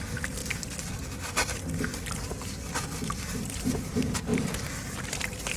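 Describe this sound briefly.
Lumps of dry white sand-cement crumbled by hand into a basin of water: irregular gritty crunching and crackling, with pieces and powder splashing in and the water sloshing as the hands work the wet mass.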